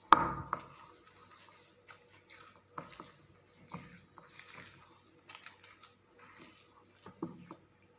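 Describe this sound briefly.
Hands mixing and kneading stiff maida-and-semolina biscuit dough in a metal bowl: soft rubbing and squashing with irregular knocks and scrapes against the bowl.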